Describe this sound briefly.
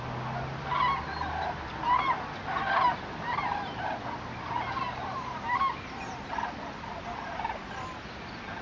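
A migrating flock of common cranes calling in flight.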